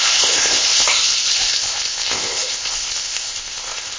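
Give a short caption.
Minced garlic frying in a stainless steel bowl over a wood fire.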